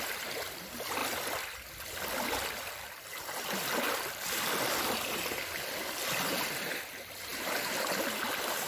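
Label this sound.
waves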